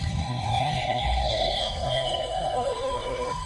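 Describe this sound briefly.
A siren wailing.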